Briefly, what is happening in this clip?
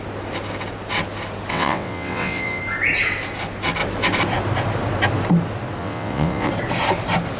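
Steel blade scraping and shaving the wooden tip of a longbow, carving the string nock: irregular short scrapes and sharp clicks.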